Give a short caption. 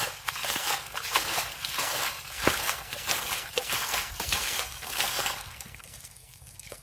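Many stinging catfish thrashing in shallow muddy water.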